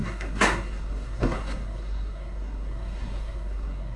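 A few brief knocks or bumps, the loudest two about a second apart, over a steady low hum.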